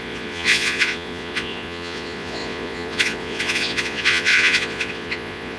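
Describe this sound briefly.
Crisp sev sprinkled by hand onto a raj kachori and a plate, the small crunchy strands crackling and pattering as they fall, in three bursts.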